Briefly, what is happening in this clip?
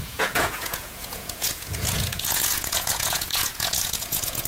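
Wrapping on a trading-card box being torn and crinkled in quiet, irregular crackles and short tears, ending with a foil card pack being torn open.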